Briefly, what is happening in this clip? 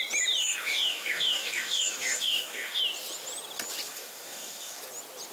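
Birds calling outdoors.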